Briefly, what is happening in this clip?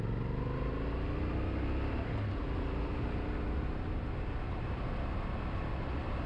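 Yamaha Ténéré 700's parallel-twin engine running under way.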